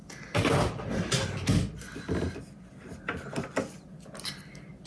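Makeup items being handled on a vanity: a rustle, then a sharp click about two seconds in, followed by smaller clicks and rattles as the finished eyeshadow palette is put away and the mascara is picked up.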